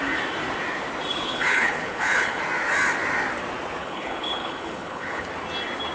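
A crow cawing three times, short harsh calls about a second and a half to three seconds in, over steady background noise.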